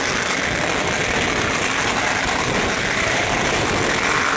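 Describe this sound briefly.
Long strings of firecrackers going off without a break.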